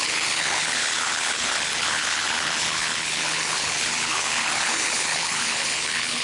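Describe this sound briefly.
Pressure washer running flat out at about 4200 PSI, its oscillating nozzle's jet blasting into soil and grass with a loud, steady hiss over the machine's constant hum.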